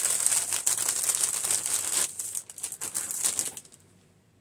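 Cellophane bags crinkling and rustling as they are handled, stopping about four seconds in.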